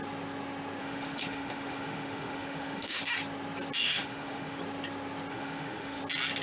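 Plastic zip tie being pulled through its locking head in four short zips: two together in the middle, one just after, and one near the end.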